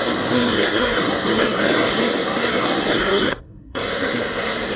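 XHDATA D-109WB shortwave receiver giving a steady static hiss on the 31-metre band. The audio cuts out briefly twice, about three seconds in and again near the end, as the radio mutes while stepping to the next scanned frequency.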